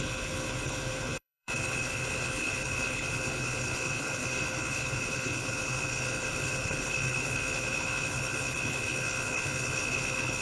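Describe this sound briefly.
Small electric pump unit running steadily to circulate water through an ultrasonic test tank, a constant hum with a high whine on top.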